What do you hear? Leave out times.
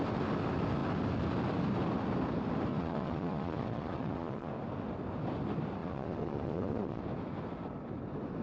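Yamaha MT-15 motorcycle's single-cylinder engine pulling at speed in top gears, mixed with heavy wind rush on the camera microphone.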